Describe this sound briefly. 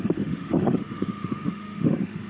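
A small vehicle engine running steadily, with gusts of wind buffeting the microphone.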